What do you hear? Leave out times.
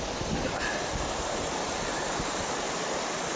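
Wind rushing steadily over the microphone, with irregular low buffeting.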